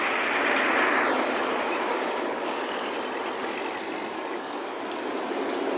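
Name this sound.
road traffic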